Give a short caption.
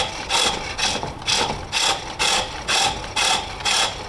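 Spring pole lathe turning a jacaranda bowl.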